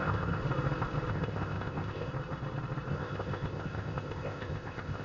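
Portable fire pump's engine idling steadily, an even low drone with a fast, regular pulse.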